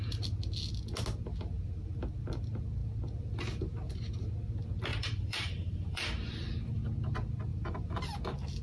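Small clicks, taps and scrapes of hands prying at an iPad LCD panel whose adhesive is still holding a corner down, with two sharper clicks about five and a half and six and a half seconds in. A low steady hum runs underneath.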